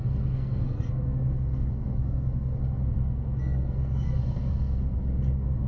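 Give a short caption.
A truck's diesel engine and road noise heard from inside the cab while driving: a steady low drone.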